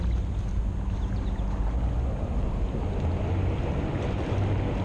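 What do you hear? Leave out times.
Steady rush of flowing creek water with a low rumble of wind on the microphone.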